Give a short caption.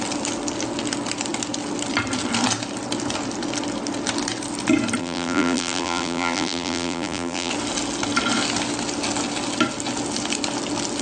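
Egg and glass-noodle patty frying in hot oil in a non-stick pan, a steady sizzle with a low hum underneath. Several sharp scrapes and taps of a slotted spatula come as the patty is folded and turned.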